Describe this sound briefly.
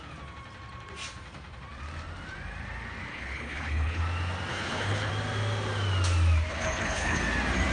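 Natural-gas Peterbilt 320 garbage truck's engine revving up and down in several long swells while its Amrep automated side-loader arm lifts and dumps a cart, with a few knocks along the way.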